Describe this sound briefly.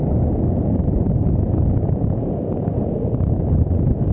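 Loud, steady low rumble of wind buffeting an action camera's microphone in tandem paraglider flight.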